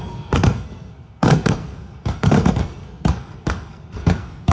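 Fireworks going off in a rapid, uneven string of loud bangs, about a dozen of them, two or three a second.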